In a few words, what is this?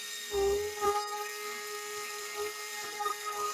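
orbital sander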